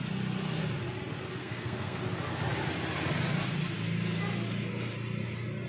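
A motor vehicle engine running steadily with a low hum, its noise swelling about three to four seconds in and easing off again.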